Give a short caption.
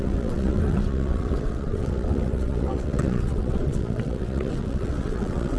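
Busy street ambience: people talking nearby over a steady low rumble of traffic.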